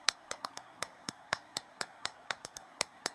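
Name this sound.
finger taps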